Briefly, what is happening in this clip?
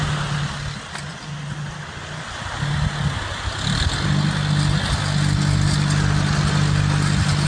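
Pickup truck engine held at steady revs under load as the truck sits stuck in soft beach sand.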